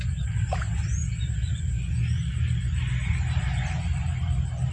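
Steady low rumble of wind buffeting the microphone beside a pond, with a thin steady high whine above it.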